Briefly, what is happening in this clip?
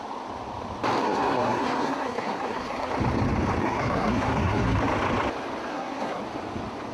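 Vehicles driving past on a broken, potholed asphalt road: engine and tyre noise swells as each one passes, including a minibus.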